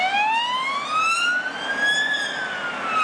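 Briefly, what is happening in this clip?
UK ambulance siren on a slow wail.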